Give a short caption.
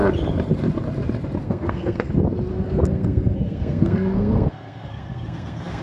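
Rally car engines revving hard through the gears, the pitch climbing and dropping back at each gear change.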